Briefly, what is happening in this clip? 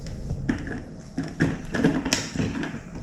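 A domestic cat purring close to the microphone: a faint, steady low rumble.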